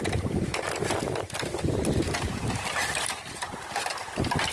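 Wind buffeting the microphone in uneven low rumbles, with a few sharp clicks.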